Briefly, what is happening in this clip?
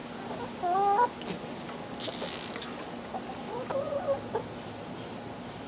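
Chickens clucking.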